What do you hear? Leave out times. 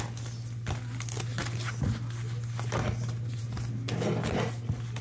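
Foil Pokémon booster-pack wrappers crinkling and tapping on a table as the unopened packs are shuffled around, in short irregular rustles with a couple of sharper knocks. A steady low hum runs underneath.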